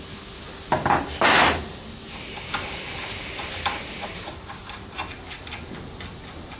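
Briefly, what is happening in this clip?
Light metallic clicks and ticks of a spanner and screwdriver working the lower screws and nuts of a stainless steel Alfa Laval LKB-2 butterfly valve body clamped in a vise.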